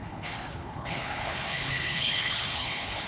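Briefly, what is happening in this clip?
Street traffic.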